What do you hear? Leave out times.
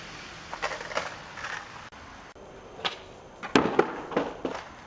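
Skateboard on concrete during a flip-trick attempt: a few light knocks.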